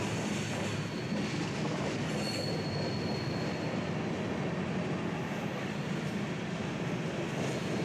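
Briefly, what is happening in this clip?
Freight train cars rolling past in a steady loud rumble.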